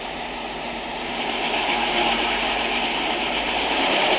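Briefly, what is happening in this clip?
Claas Jaguar 980 forage harvester chopping standing maize, its engine and chopping gear running loud and steady with a constant whine.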